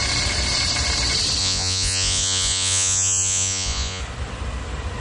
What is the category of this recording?
Sound effects > Other mechanisms, engines, machines